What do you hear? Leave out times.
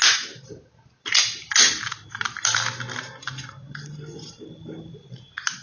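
Small hard-plastic miniature dollhouse furniture being handled and set down on a table: several sharp clicks and taps.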